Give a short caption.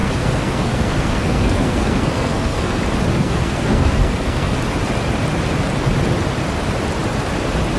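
Steady heavy rain with low rumbles of thunder that swell up a few times.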